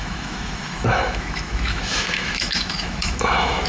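Circlip pliers removing a circlip from the back of a Warn free-wheeling hub body: a short scrape about half a second in, then a run of sharp little metal clicks and ticks as the pliers grip and the clip springs off.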